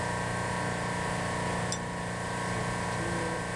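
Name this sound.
chiller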